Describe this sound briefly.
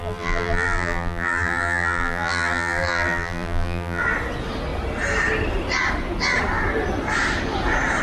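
Crows cawing repeatedly, many harsh calls overlapping one after another, over a steady low rumble of background noise.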